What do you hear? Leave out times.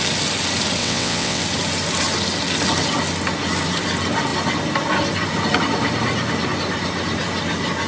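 Onions and garlic sizzling in hot oil in a frying pan, stirred with a spatula.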